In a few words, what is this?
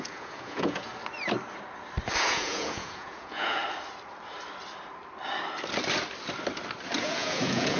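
bag handling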